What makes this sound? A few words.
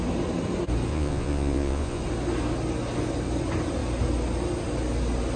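aircraft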